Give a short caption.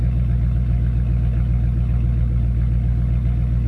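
Jeep Grand Cherokee SRT8's 6.1-litre Hemi V8 idling steadily through stock manifolds and dual resonated 2.5-inch aftermarket exhaust pipes, heard at the tailpipes. The exhaust note is deep and even, and the engine is still warming up after a cold start at freezing.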